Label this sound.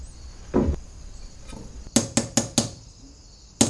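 metalworking tools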